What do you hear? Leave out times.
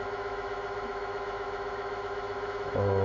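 Steady background hum with several fixed tones and a little hiss: the recording's own noise floor.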